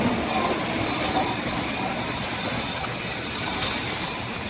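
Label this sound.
traffic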